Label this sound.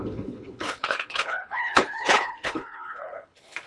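rooster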